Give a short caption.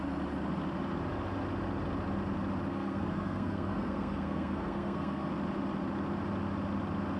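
John Deere 6930 tractor's six-cylinder diesel engine running steadily under load while pulling a seedbed cultivator.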